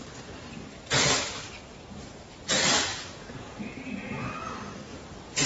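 Aerosol can of hair product spraying onto hair in three short bursts, each a quick hiss that fades away, about a second and a half apart.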